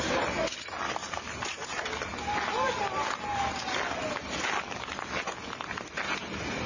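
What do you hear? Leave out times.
Outdoor audio from a police body-worn camera's microphone at night: a noisy background with distant voices.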